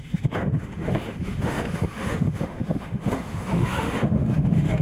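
Radio-control monster truck running on a dirt course: its motor whines up in pitch under throttle about two seconds in and again near four seconds, over tyre and chassis noise with short knocks as it lands and climbs over ramps.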